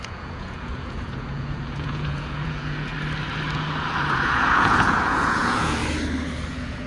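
A car passing close by on the road: its tyre and engine noise builds to a peak about five seconds in, then fades, over a low steady engine hum.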